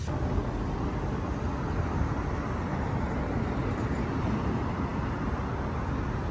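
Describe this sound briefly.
Downtown street ambience with a steady hum of road traffic.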